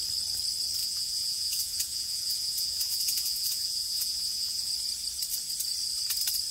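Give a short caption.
Crickets trilling in a steady, high-pitched night chorus, with a few faint clicks.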